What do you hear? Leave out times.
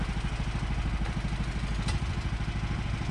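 Small gas engine of a Woodland Mills portable bandsaw mill running steadily.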